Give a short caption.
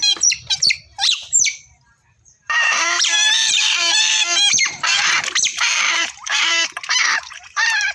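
Otters squealing shrilly and without a break, several high, wavering calls overlapping, while they reach through cage bars for food held out to them: begging calls.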